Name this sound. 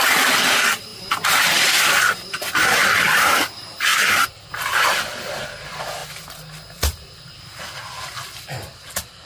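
scraping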